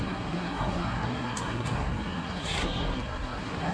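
Steady low rumble and hiss of background noise, with a few faint ticks.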